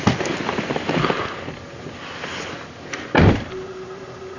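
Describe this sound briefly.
A GMC pickup truck's engine idling.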